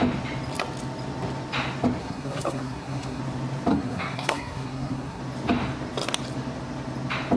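Bakery machinery humming steadily, with sharp metallic clanks and clicks repeating about once a second, some in quick pairs.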